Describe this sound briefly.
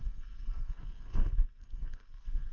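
Irregular low thumps with rustling, like footsteps through undergrowth and handling noise on the microphone.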